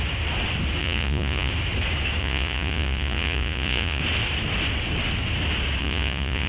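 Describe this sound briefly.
Norfolk Southern ballast hopper cars rolling past close by: a loud, steady rumble of wheels on rail that runs on without a break.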